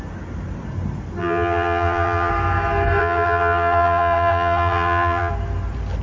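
A Caltrain diesel locomotive's air horn sounds one long, steady chord blast of about four seconds, starting about a second in. A low rumble runs underneath.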